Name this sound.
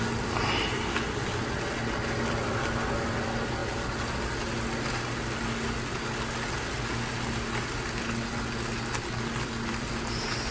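background hum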